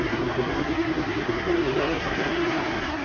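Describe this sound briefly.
Eachine Tyro129 quadcopter's brushless motors and propellers, recorded by the camera on board.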